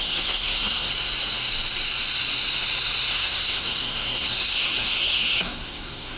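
Steam hissing steadily from an 8-quart Instant Pot's pressure-release valve as the cooker vents its pressure. About five and a half seconds in there is a sharp click, and the hiss drops away.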